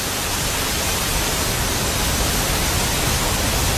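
Waterfall: a steady, loud rush of falling water that grows a little louder over the first second.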